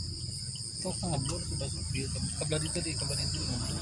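Insects chirring steadily at a high pitch, over a low steady hum.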